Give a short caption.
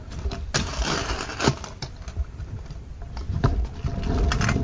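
Kick scooter wheels rolling over a concrete footpath, knocking sharply now and then at the joints between slabs, with a steady wind rumble on a helmet-mounted microphone.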